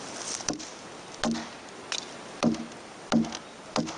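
A series of about six sharp knocks, irregularly spaced less than a second apart, with quiet between them.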